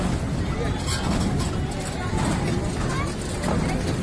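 Busy fairground noise: a steady low rumble with scattered voices and chatter, and a few short knocks.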